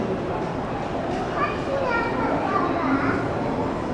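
Crowd chatter: many people talking at once, with a higher-pitched voice standing out from the babble between about one and a half and three seconds in.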